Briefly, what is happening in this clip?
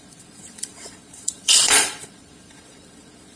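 White plastic screw cap of a Müllermilch bottle being twisted open by hand: a few small plastic clicks.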